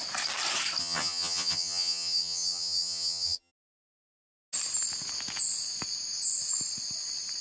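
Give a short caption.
Steady high-pitched drone of forest insects, with scattered light crackles of dry leaf litter underfoot.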